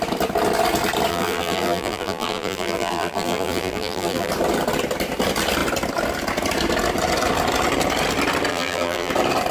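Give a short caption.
Underground electrical cable fire burning out of a manhole.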